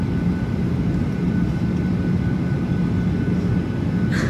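Airliner cabin noise: a steady low rumble of engines and airflow, with a faint steady high whine over it. A short soft noise comes near the end.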